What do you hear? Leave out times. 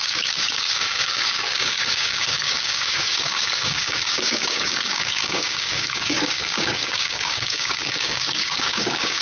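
Small whole fish sizzling steadily as they fry in oil in a non-stick wok, with a spatula scraping and turning them.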